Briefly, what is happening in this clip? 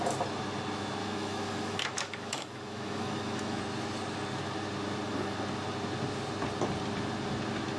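Lathe standing with its spindle stopped: a steady machine hum with a few clicks and knocks.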